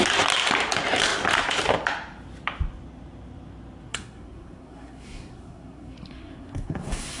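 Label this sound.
plastic packaging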